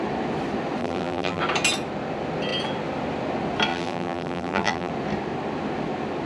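A wood lathe running steadily, with a few sharp metallic clinks, about four spread through the middle, as a steel turning tool knocks against the tool rest.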